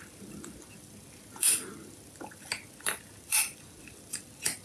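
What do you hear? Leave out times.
Lever pick and tension tool working in the keyway of a Chubb Cruiser five-lever padlock.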